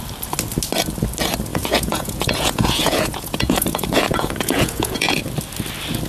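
A spoon clinking and scraping against a small metal pot as soup is stirred over a campfire: irregular sharp clicks, with one louder clank about four and a half seconds in.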